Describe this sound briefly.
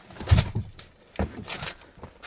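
Someone moving about inside a small log-and-earth dugout: footsteps, knocks, and the rustle of cloth and gear being handled.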